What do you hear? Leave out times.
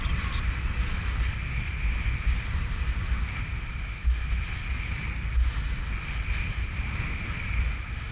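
Wind rumbling on an action camera's microphone and water rushing past a kiteboard riding across choppy water.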